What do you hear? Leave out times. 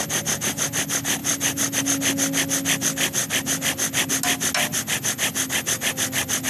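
Bow drill burn-in: an oak spindle, spun back and forth by a bow under a plastic bearing block, grinding into an oak fireboard in a steady rhythm of strokes.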